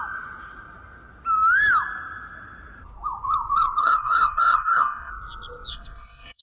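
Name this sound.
rooster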